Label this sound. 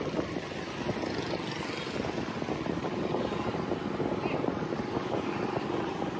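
traffic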